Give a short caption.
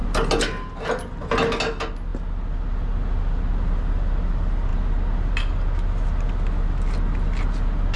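Diesel truck engine idling steadily, with scattered faint clicks of metal hitch parts being handled.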